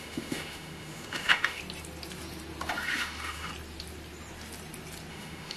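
A spoon stirring paneer cubes through a thick yogurt-and-spice marinade in a glass bowl: faint wet squelching with a few light scrapes of the spoon against the glass.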